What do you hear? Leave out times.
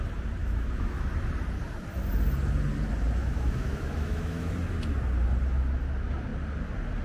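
City street traffic: passing cars and other vehicles with a steady low rumble.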